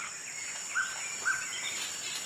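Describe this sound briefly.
Rainforest ambience: a steady high-pitched insect drone under many short repeated animal calls.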